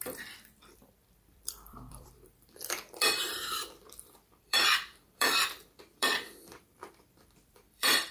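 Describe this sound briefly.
Metal fork and spoon clinking and scraping against a plate at irregular intervals, with soft chewing between the clinks.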